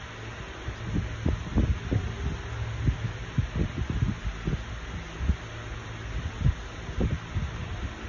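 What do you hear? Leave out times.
A steady low hum with many irregular soft low thumps.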